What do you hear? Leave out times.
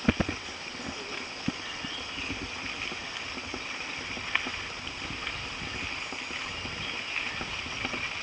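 Mountain bike tyres rolling over a dirt and gravel trail, a steady rushing noise with wind on the microphone, broken by occasional sharp knocks and rattles as the bike hits bumps.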